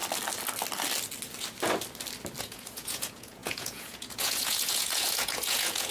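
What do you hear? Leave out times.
Foil wrappers of Panini Select trading-card packs crinkling as the packs are handled and pulled from the box, in irregular bursts of rustling.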